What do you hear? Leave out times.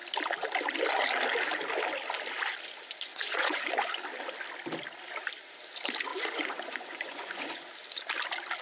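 Canoe paddling on calm lake water: the wooden paddle dipping and pulling.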